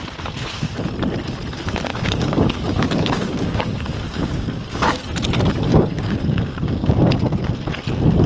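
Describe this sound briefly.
YT Industries Capra AL Comp mountain bike descending a rocky trail: tyres rumbling and crunching over loose stones, with many quick clicks and clatters from the bike jolting over rocks, and wind buffeting the microphone.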